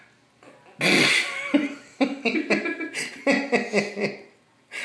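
Cockatiel giving a loud, harsh screech about half a second in, then shorter squawks, screaming at the vet-wrap bandage on its broken wing.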